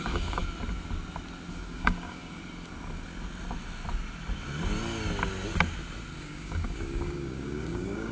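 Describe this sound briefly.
Sport motorcycle engine idling steadily, its pitch rising and falling now and then, with a low rumble and scattered knocks on the helmet-mounted camera.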